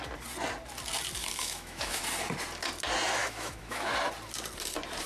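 A cardboard box and its packing being handled: rustling and crinkling with scattered light knocks and clicks as the opened box is turned around.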